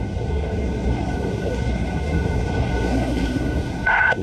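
Freight train cars rolling by on the rails, a steady low rumble. About four seconds in comes one short, loud, high beep with several tones at once.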